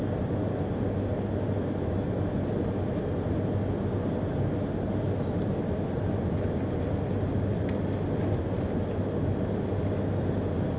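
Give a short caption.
Steady running noise inside a carriage of an E3-series Akita Shinkansen "Komachi" train travelling at speed: an even low rumble with a steady hum and a few faint clicks.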